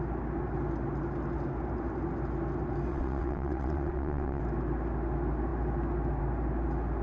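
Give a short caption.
Steady cabin noise inside a Boeing 737-800 in descent: a constant rush of airflow and the hum of its CFM56-7B engines, with a few steady tones running through it.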